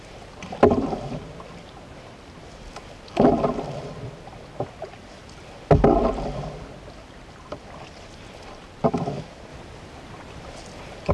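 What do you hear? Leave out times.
Canoe paddle strokes.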